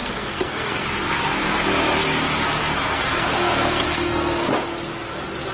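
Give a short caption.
A motor engine running steadily close by, with a couple of short knocks from knife work on a wooden chopping block.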